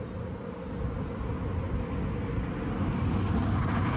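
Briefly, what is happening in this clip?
A motor vehicle passing close on a city street: its engine and tyre noise builds steadily.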